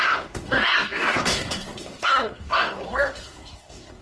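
Shiba Inu puppies barking, a string of about six short, quick barks, with fewer in the last second.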